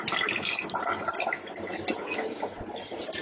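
Tamarind water poured by hand into a pot of sambar: a faint splashing trickle that dies away after about a second and a half, then a few soft drips.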